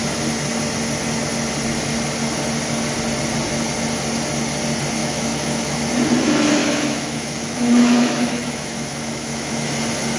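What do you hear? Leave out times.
Okuma MC-5VA vertical machining centre running: a steady electric hum with a high hiss.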